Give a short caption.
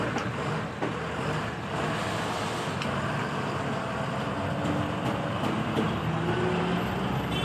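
Steady road traffic noise: the engines and tyres of passing vehicles.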